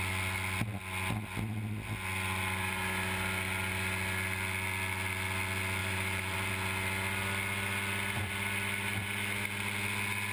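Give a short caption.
Simonini two-stroke engine of a Fly Products paramotor running steadily in flight.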